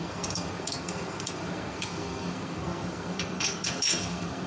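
A metal fork clicking and scraping as ketchup is worked out of a plastic sachet into a glass bowl: a series of light ticks, then a few louder clinks of metal on glass with a short ring near the end.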